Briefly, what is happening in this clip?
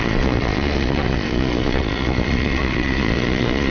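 Honda CRF 250 Rally's single-cylinder engine running steadily under way, heavily mixed with wind rush on the microphone.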